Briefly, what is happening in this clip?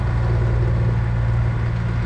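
A vehicle engine running steadily at a low, even pitch while driving, with a steady hiss over it.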